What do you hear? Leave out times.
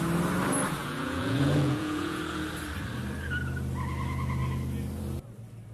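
Car engines revving hard with rear tyres spinning and squealing in burnouts. The first part has the engine note sweeping up and down.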